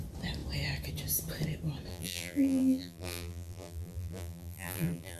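Rustling and clicking handling noise from a hand-held phone camera being carried, with faint murmured voice fragments and a short hum-like tone about two and a half seconds in.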